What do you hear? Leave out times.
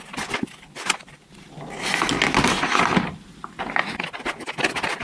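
Thin Japanese washi paper rustling and crinkling in short, irregular bursts as hands press and handle it on a paper lantern, with a small glue brush dabbed against the paper.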